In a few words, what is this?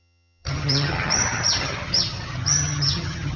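bird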